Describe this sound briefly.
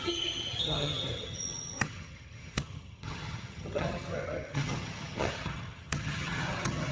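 A basketball bouncing on a hardwood gym floor, a few separate knocks.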